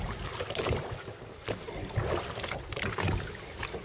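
Sea water slapping and splashing against the hull of a drifting boat in irregular bursts, with a single sharp knock a little under two seconds in.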